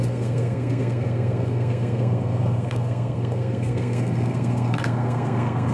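Steady low hum of a running outdoor air-conditioner condenser unit, with two brief light clicks about three and five seconds in.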